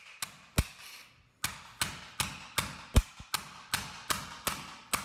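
Rubber mallet repeatedly striking a hairdryer's plastic parts against a concrete floor: three blows, a short pause, then a fast, even run of about a dozen blows, roughly three a second.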